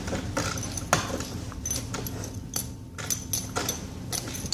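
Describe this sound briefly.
Door stop rattling and clicking in quick, irregular strokes as a Brittany puppy chews and tugs at it: a racket of sharp metallic clicks with a bright ring.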